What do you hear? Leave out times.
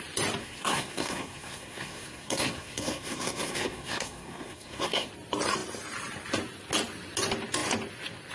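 A metal spoon knocking and scraping against an aluminium kadai as it stirs sugar into a pan of jujubes.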